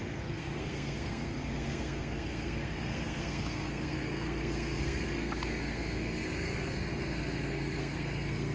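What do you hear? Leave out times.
City street traffic: a continuous low rumble of vehicle engines and tyres.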